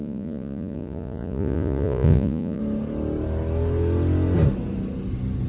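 Dodge Charger SRT 392's 6.4-litre HEMI V8 pulling hard under acceleration, heard from inside the cabin. The engine note climbs, then breaks and drops twice, about two and a half and about five seconds in, as the transmission shifts up.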